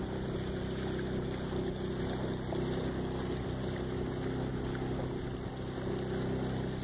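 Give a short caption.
Small motorboat's engine running steadily at cruising speed, a constant even drone.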